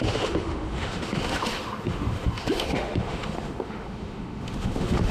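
Irregular knocks, taps and rustles of a hooked silver salmon being handled on the line over wet shore rocks, with the rod and gear moving about, over a steady low rumble.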